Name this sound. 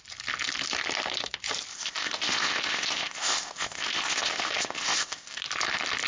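slime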